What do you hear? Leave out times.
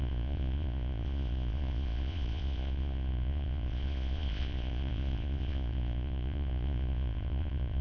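Fishing vessel's engine running steadily, a loud, unchanging low drone.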